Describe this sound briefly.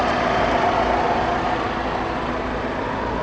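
Maruti Swift's 16-valve petrol engine idling steadily with the AC switched on and its newly replaced compressor running. There is no ticking or grinding from the compressor.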